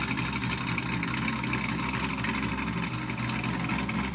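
C5 Corvette's 5.7-litre LS V8 running at a steady low idle as the car creeps slowly forward, with no revving.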